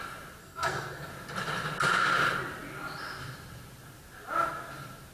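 A few sharp knocks during a sabre fencing lesson. The loudest comes about one and a half seconds in and rings briefly, and a smaller one follows near the end.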